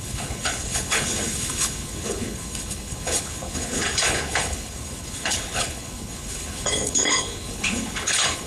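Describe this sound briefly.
Steel reinforcing bar being bent into stirrups with a hand bending bar on a bench jig.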